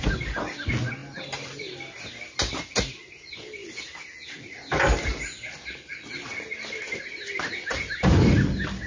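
Heavy oil palm fruit bunches thudding as they are thrown up onto the load in a steel dump-truck bed: several thumps, the loudest near the end. A steady chirping runs underneath.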